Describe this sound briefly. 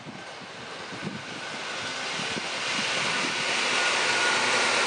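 Electric multiple-unit local train passing on the line.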